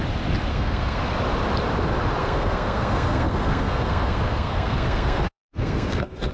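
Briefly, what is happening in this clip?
Wind buffeting the microphone over the sound of surf, a steady hiss with heavy rumble.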